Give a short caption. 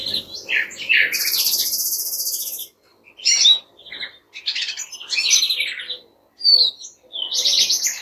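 A mixed chorus of goldfinches, greenfinches and siskins singing, a steady run of rapid twittering and chirping phrases.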